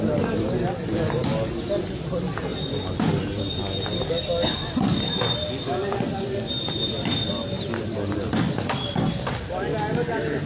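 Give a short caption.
A volleyball being struck hard by players' hands again and again during rallies: sharp smacks at irregular intervals, over a crowd chattering.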